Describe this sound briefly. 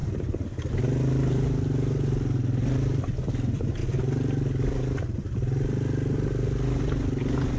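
Honda Fat Cat three-wheeler's single-cylinder four-stroke engine running at a steady pace, with irregular rattles and knocks from the machine over the rough ground.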